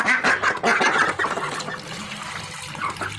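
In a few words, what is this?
duck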